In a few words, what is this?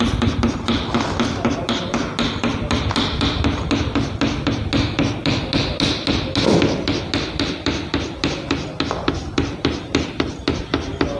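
chalk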